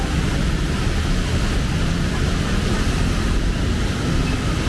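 Steady rumble of city street traffic over a constant hiss of rain.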